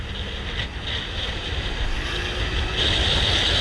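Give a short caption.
Wind buffeting the microphone of a camera mounted on a moving scooter, over the steady noise of the scooter's engine and tyres on the road.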